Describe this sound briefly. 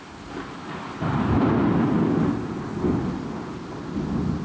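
Thunder rolling over steady heavy rain.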